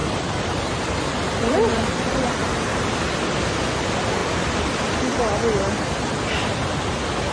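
Steady rushing of a mountain creek cascading over rocks, an even hiss with no rhythm. A faint voice is heard briefly twice, about one and a half and five and a half seconds in.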